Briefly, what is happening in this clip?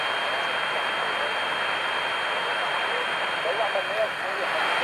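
Eton G6 Aviator portable shortwave receiver tuned to an SSB channel on 8310 kHz, its speaker giving a steady rush of band noise with a constant high-pitched whistle over it, between transmissions.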